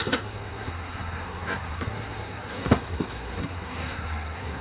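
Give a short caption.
Steel tyre levers clinking and knocking against a tempo tyre's steel wheel rim as the bead is pried open, with scattered sharp metal knocks over a steady low hum.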